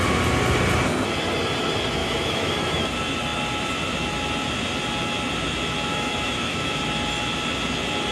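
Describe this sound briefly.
Walter Helitronic Power CNC tool grinder running: a steady machine hum with several constant whine tones from its spindle, pumps and fans.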